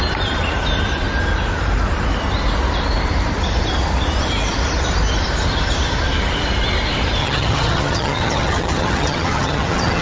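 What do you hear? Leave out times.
Outdoor ambience: birds chirping over a steady low rumble.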